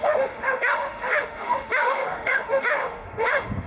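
Dog barking over and over, short sharp barks about two a second.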